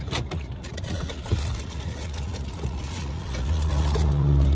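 Car cabin noise while driving slowly: engine and tyre rumble with a few light knocks near the start, building to a louder low steady drone about four seconds in.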